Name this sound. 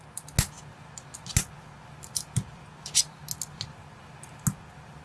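plastic bricks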